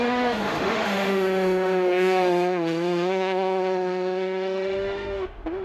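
Citroën DS3 rally car's turbocharged four-cylinder engine held at high revs at a nearly steady pitch, with a couple of slight dips. Near the end it drops away and cuts off suddenly.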